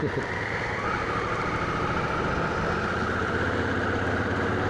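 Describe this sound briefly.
Honda Africa Twin CRF1000L's parallel-twin engine running on a dirt trail, its pitch rising and falling with the throttle, over a steady rush of wind and tyre noise.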